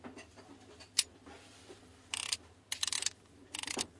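Handling noise from a manual-focus Nikon lens turned in gloved hands. There is a sharp click about a second in, then three short bursts of rapid ticking and rasping, which sound like the lens's rings and metal mount being worked.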